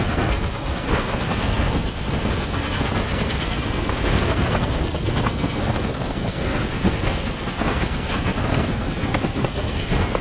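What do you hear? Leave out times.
Railroad passenger car rolling along the track: a steady low rumble of steel wheels on rail, with irregular clicks and clacks over rail joints.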